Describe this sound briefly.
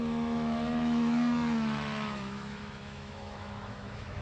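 Drag-racing snowmobile engine running flat out down the track.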